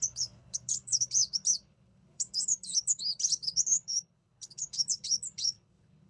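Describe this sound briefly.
Ruby-cheeked sunbird singing.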